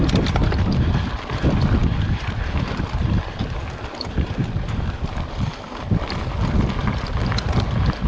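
Wind buffeting the microphone of a camera on a moving mountain bike, over the uneven rumble of knobby tyres rolling on a gravel trail, with scattered small clicks and rattles.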